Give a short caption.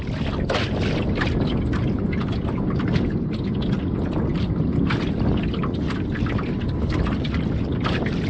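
Steady low wind rumble on the microphone, with water lapping and slapping against the boat's hull in irregular light splashes.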